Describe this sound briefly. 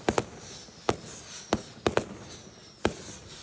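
Aerial fireworks bursting overhead in a rapid series of sharp bangs.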